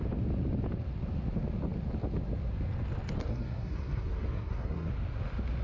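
Wind noise on an action camera's microphone while riding a Yamaha NMAX scooter, over the scooter's engine and a steady road rumble. A single brief click about halfway through.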